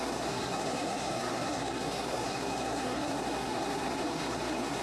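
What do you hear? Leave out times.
A steady hum of several fixed tones over an even hiss, unchanging throughout.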